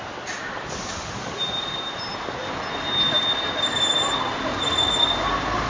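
Vehicle noise running steadily, with a high, steady squeal that starts about one and a half seconds in and holds for about four seconds.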